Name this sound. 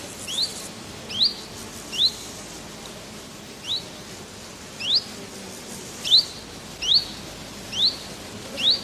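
bird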